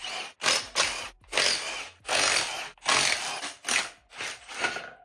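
Cordless impact wrench hammering the clutch pressure-plate bolts loose on the flywheel. It runs in a quick series of short bursts, about nine, each about half a second long, which die away about four and a half seconds in.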